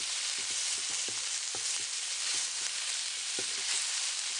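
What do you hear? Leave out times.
Shredded chicken, spring onions and red chilies sizzling steadily as they are stir-fried in a hot metal wok, with the spatula scraping and clicking against the pan many times.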